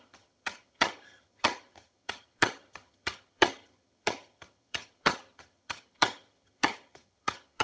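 Hambone body percussion: both hands slapping the body in a steady rhythm, about three sharp slaps a second.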